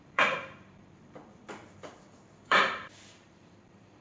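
Large kitchen knife slicing a chilled boiled beef eye of round and knocking on the cutting board: two sharp knocks, one just after the start and one a little past halfway, with a few faint taps between.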